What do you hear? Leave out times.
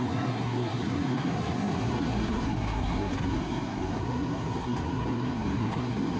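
Diesel engines of a wheel loader and a tractor running steadily with a constant hum.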